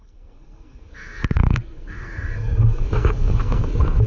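A crow cawing twice, the first call about a second in and the second just after, with voices in the background toward the end.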